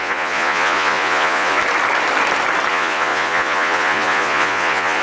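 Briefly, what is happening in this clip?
A congregation applauding.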